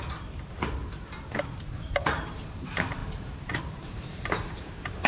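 Footsteps climbing stairs, an even step about every three quarters of a second, over a low steady rumble.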